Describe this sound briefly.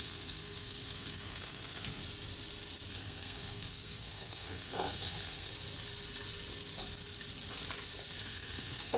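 Egg frying in oil in a nonstick frying pan: a steady, high sizzle.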